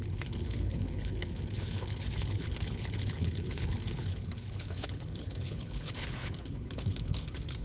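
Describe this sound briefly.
Heavy rain pelting a moving car's windows and roof, heard inside the cabin over the low rumble of road noise.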